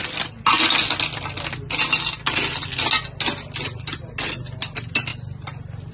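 Water snails in their shells clattering against a metal wok as they are stirred with a metal spoon: a dense rattle for about three seconds, then scattered clicks that stop a little after five seconds in.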